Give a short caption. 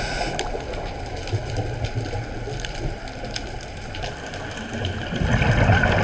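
Scuba diver breathing through a regulator.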